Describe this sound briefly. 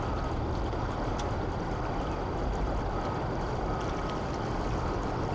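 Steady rushing of churning tailwater below a dam's open spillway gates, an even wash of water noise with a deep rumble underneath.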